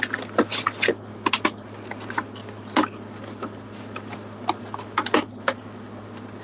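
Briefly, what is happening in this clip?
Irregular light clicks and taps of a plastic electric die-cutting machine, metal dies and paper being handled and set down on a craft mat, over a steady low hum.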